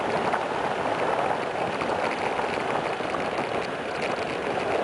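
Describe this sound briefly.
Steady rushing noise of a mountain bike coasting fast downhill on asphalt: wind over the microphone and tyres rolling on the road.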